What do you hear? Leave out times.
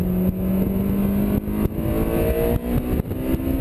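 Honda S2000's four-cylinder engine heard from inside the cabin while the car is driven hard on track. Its pitch climbs, holds steady and dips with the throttle.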